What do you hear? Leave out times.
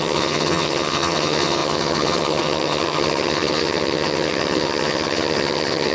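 Harbor Freight Predator 212 cc (6.5 hp) single-cylinder OHV engine running on a homemade mini chopper as it is ridden, steady throughout.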